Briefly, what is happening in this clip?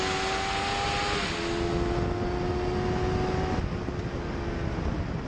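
Racing sidecar's Honda CBR600 inline-four engine, heard onboard at full throttle.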